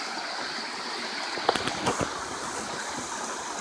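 Rocky forest stream running over small cascades, a steady rush of water. A few short knocks come about two seconds in.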